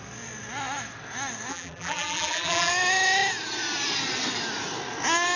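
RC car's motor whining: a couple of short throttle blips, then a long rising whine as it accelerates, and another short, loud burst of whine about five seconds in.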